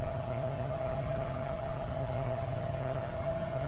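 Steady shipboard machinery hum aboard a large car ferry: a constant whine over a low rumble that does not change.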